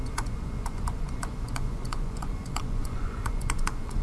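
Stylus tapping on a tablet screen while handwriting: a run of light, irregular clicks, about five a second.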